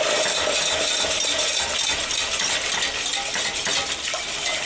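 Wire whisk clicking rapidly against the sides of a stainless steel saucepan while cream is poured into a hot roux and whisked in for a cream gravy.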